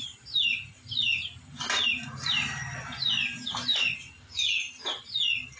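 A bird chirping over and over, short falling notes about two a second, over a low steady hum. A few sharp clicks cut in, the loudest near the end.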